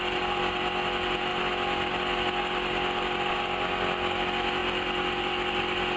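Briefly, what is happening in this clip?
Automatic-feed laser cloth-cutting machine with two cutting heads running.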